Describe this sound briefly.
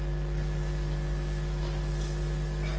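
Steady electrical mains hum, a low buzz with several held tones above it, with only faint indistinct sounds under it and no ball strike.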